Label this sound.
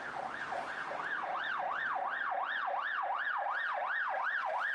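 siren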